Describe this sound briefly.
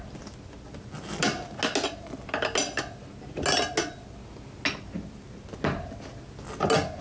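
Metal tire irons clinking and scraping against a motorcycle's spoked wheel rim as they are leapfrogged around it, levering the tire bead off the rim. The clicks are sharp and irregular, with a couple of longer scrapes as the bead is pulled over the rim.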